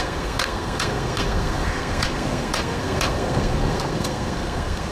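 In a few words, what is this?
hammer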